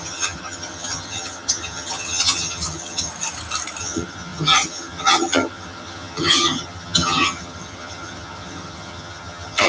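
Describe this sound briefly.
A steel spoon stirring and scraping thick, reduced milk (rabri) in a nonstick kadhai, in scattered spells.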